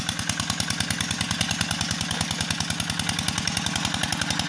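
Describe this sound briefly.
Single-cylinder diesel engine of a two-wheel walking tractor pulling a disc plough through soil, its loud exhaust popping in a fast, steady beat.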